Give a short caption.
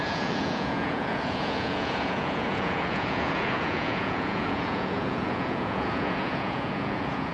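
Jet engines of a Frontier Airbus A320-family airliner landing and rolling out along the runway: a steady, loud rushing jet noise.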